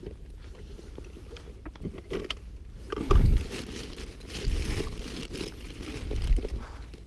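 Crinkling and rustling handling noise with small clicks as lugworm bait is worked onto a hook, with a few low rumbling bumps, the strongest about halfway through.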